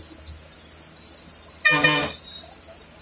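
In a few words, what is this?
vehicle horn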